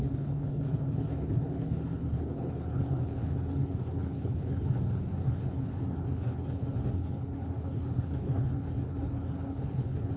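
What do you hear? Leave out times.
A car driving on a road.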